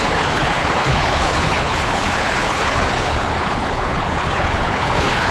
île Percée, Moëlan-sur-Mer, France - Ile percée
Little waves on "Ile Percée", Zoom H6
8 April 2016, 11:59